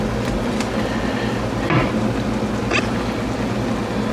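Chicken and beef cubes frying in their juices in a nonstick pan: a steady sizzle over a low hum. A plastic spatula knocks against the pan twice, sharply about two seconds in and more lightly a second later.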